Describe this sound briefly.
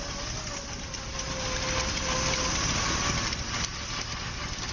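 Engine of a VW Beetle converted to tank tracks, running steadily with a thin, steady whine above it.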